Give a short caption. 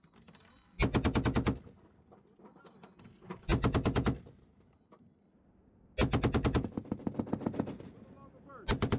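Browning M2 .50 caliber heavy machine gun firing about ten short bursts of rapid shots.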